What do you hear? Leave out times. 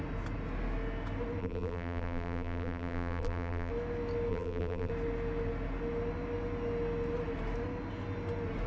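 Valtra 154e tractor's diesel engine running steadily, heard from inside the cab, with a strong steady whine on top as the Kesla 144ND timber crane's hydraulics are worked.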